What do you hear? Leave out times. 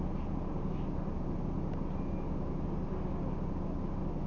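Scania Omnicity bus's diesel engine running steadily, heard inside the passenger saloon as a continuous low drone.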